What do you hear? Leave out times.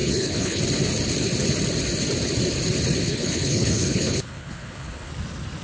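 Irrigation water flowing out of an opened ditch bank and spreading over the ground, a steady rushing.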